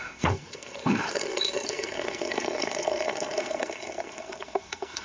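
A knock, then water poured from a plastic bottle into a metal cooking pot, a steady splashing fill from about half a second in until near the end.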